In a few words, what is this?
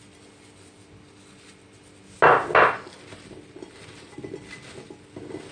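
bowl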